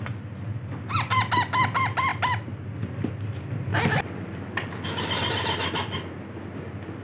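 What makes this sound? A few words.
parakeet chick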